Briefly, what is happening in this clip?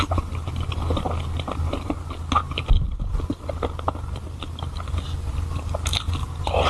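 Close-miked biting and chewing of a soft, cream-filled strawberry 'snow fatty' (xue pangzi) pastry: many small, quick mouth clicks.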